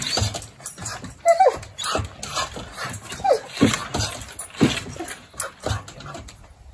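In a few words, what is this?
dog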